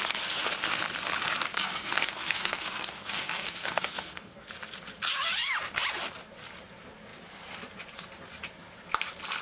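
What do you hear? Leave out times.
A paper vacuum dust bag crinkling and rustling as it is handled and fitted inside the cloth outer bag of a Hoover Decade 80 upright vacuum, with the outer bag's zipper being run.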